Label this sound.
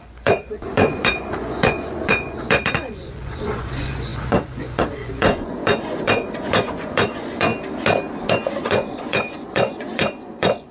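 hammer and anvil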